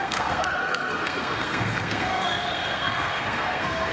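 Indoor basketball game: a basketball bouncing on the hardwood gym floor, mostly in the first second or so, with short sneaker squeaks and players' voices, echoing in the large hall.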